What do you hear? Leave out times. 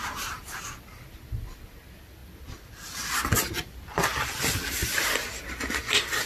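A hardcover picture book being handled: paper rustling as it is turned around, a short near-silent pause.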